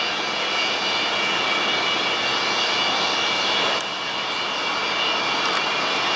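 The Antonov An-225 Mriya's six Progress D-18T turbofans running as the aircraft taxis: a steady jet rush with several high whining tones held over it. The level drops slightly about three and a half seconds in.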